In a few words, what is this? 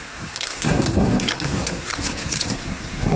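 hammering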